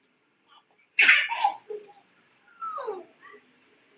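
Short vocal sounds from a person: a sudden loud burst about a second in, then a shorter call that falls in pitch near the end.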